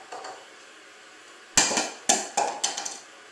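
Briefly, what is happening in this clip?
A small object drops onto a tile floor and bounces.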